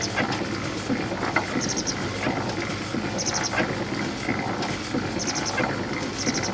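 Steam launch with steam raised and its engine standing still: a steady hiss with scattered crackles and clicks, and a quick burst of high chirping pips every second or two.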